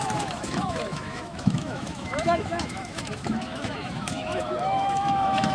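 Many voices shouting and calling over each other during SCA armored combat, with scattered sharp knocks of rattan weapons striking armor and shields. One voice holds a long call beginning about four and a half seconds in.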